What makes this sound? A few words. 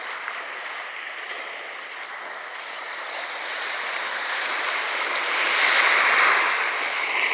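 waves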